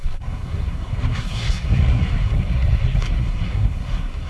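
Wind buffeting the microphone over choppy sea water splashing along a small boat's hull, a steady low rumble with a hiss of spray.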